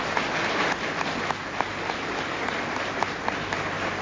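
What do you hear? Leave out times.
Studio audience applauding: many hands clapping, starting suddenly and holding steady.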